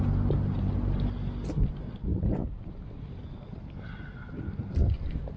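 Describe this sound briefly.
Street traffic.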